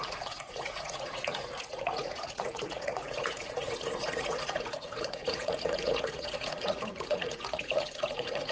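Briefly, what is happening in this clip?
Small fountain's water jet falling back into its basin: steady splashing and trickling water.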